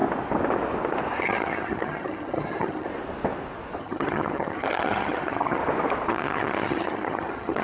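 Fireworks and firecrackers popping and cracking in a scattered series, with sharper bangs about four and four and a half seconds in and the loudest crack near the end.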